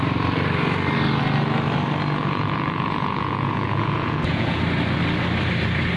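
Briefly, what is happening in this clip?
Nissan GT-R's twin-turbo V6 engine running as the car drives along the road, mixed with passing traffic.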